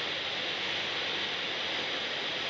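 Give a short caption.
Steady cabin noise inside a Piper light aircraft on final approach and landing: engine drone and rushing air blend into an even, unchanging hiss, with no distinct touchdown thump.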